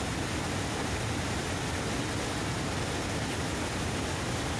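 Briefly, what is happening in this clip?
Water falling over the crest of a low weir and splashing into white foam below: a loud, steady, even rush with no breaks or changes.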